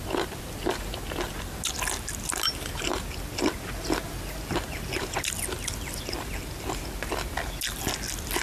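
Close-up chewing of hed phaw (Astraeus puffball) mushrooms with leathery skins, cooked in a curry. Irregular short crunches come as they are bitten, bunched about one and a half to two and a half seconds in and again about seven and a half seconds in.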